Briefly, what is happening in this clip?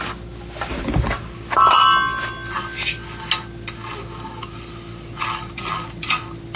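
Sheet-metal and aluminium parts of a vacuum cleaner motor clinking and knocking as it is taken apart with a screwdriver and its fan cover is lifted off. A run of separate clinks.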